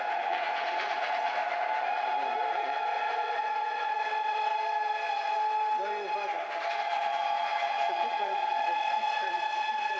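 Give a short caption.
Several steam locomotive whistles blowing at once in one long overlapping chord of different pitches over a steady hiss of steam. Individual whistles cut out and others join in, shifting the chord a few times.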